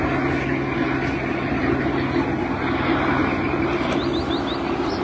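Steady low engine drone with a constant hum, unchanging throughout. About four seconds in, a bird gives four quick rising chirps.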